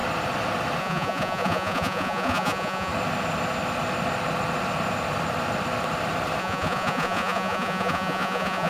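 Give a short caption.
Heavy construction machinery engines running steadily at idle. The sound grows gradually louder.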